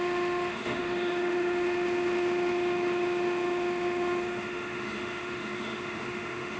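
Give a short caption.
Jurret 40-ton hydraulic ironworker with a 3 HP motor driving its hydraulic pump, running with a steady hum and whine.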